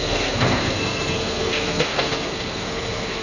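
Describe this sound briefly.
Twin-screw plastic sheet extruder line running steadily: a continuous mechanical hiss with several steady whines, the highest a thin high-pitched whine.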